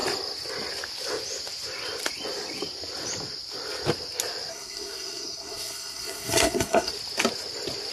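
Steady high-pitched drone of forest insects, with scattered faint ticks and two sharp, loud knocks in quick succession about two-thirds of the way in.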